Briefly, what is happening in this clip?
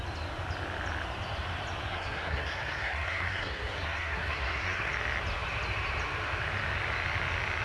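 Jet engines of a Boeing 737-800 (CFM56 turbofans) running at a distance as a steady low rumble ahead of take-off.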